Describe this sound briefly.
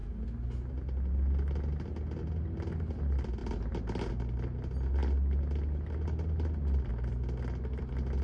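Dennis Trident 2 double-decker bus with Alexander ALX400 body, heard from inside while under way.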